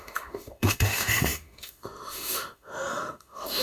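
Close-miked eating sounds: chewing and mouth noises, with a fork clinking and scraping on a metal plate. There is a sharp click about a second in, followed by short scraping noises.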